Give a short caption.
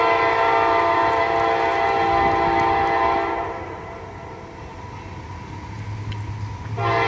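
Diesel locomotive air horn of an approaching freight train sounding two long blasts.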